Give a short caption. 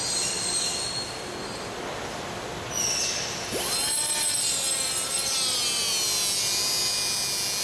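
Workshop noise: repeated high-pitched squeals and screeches that glide in pitch, over a steady hum.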